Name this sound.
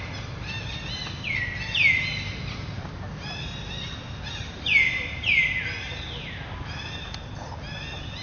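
animal calls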